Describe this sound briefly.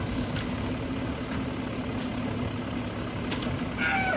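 Automated side-loader garbage truck working at the curb.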